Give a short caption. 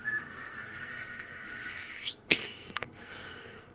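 A man whistles one long note: a breathy rush.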